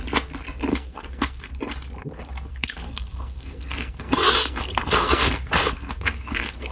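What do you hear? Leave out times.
Close-miked eating sounds of a person chewing and biting spicy stir-fried pork with rice: a dense run of small wet mouth clicks and smacks.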